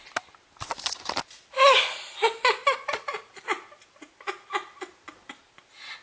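A person laughing in short broken bursts, after a quick cluster of sharp clicks.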